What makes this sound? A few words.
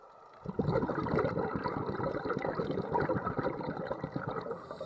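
scuba bubbles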